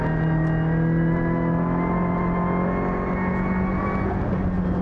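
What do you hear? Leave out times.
Peugeot 308 Racing Cup's turbocharged 1.6-litre four-cylinder at full race pace, heard inside the stripped cabin. The engine note climbs and drops again and again through gear changes and lifts for corners.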